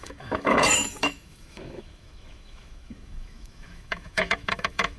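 Large aluminium cooking pot clanking about a second in, with a brief metallic ring. Near the end, five or six sharp knocks as a flat wooden paddle strikes and scrapes the side of the pot while stirring.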